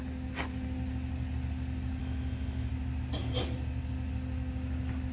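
A steady low mechanical hum holding one constant pitch, with a few short clicks over it.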